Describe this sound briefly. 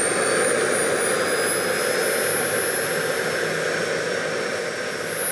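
Model turboprop turbine of a large-scale RC Pilatus PC-21 starting and spooling up, driving its five-bladed propeller.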